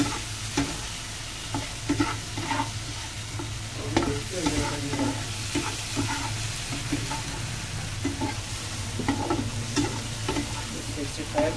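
Chicken 65 pieces sizzling in sauce in a non-stick frying pan while a slotted turner stirs and scrapes them: a steady frying hiss broken by irregular clicks and scrapes of the turner against the pan.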